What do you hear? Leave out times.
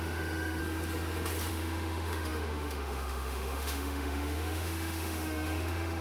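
Crawler bulldozer's diesel engine running steadily under work, its pitch rising and falling slightly as the revs shift.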